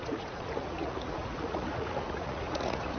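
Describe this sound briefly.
Steady rush of flowing river water.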